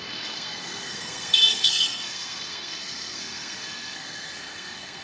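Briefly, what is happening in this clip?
Elevated metro train running along the viaduct overhead: a steady rumbling rush that slowly fades as it moves away.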